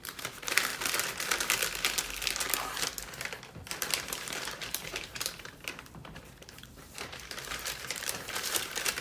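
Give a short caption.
Plastic and paper MRE packaging crinkling and rustling as it is handled: the plastic sleeve of a flameless ration heater and the pouches being worked by hand, in irregular crackly bursts.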